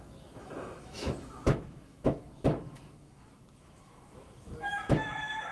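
Sharp wooden knocks in two pairs as the weft is beaten in with the wooden beater of a hand loom. About four and a half seconds in, a rooster starts a long crow.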